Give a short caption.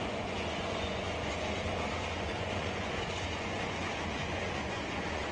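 Freight train of loaded flatcars rolling past at a steady speed: a continuous rumble of steel wheels on the rails.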